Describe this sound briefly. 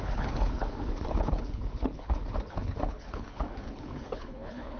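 Wind rushing over the camera microphone and tyres rolling fast over a dirt forest trail on an electric mountain bike descent, with the bike knocking and rattling over bumps.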